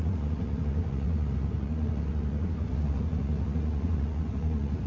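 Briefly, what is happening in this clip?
A steady, loud low rumble with a hum from an unseen machine or traffic.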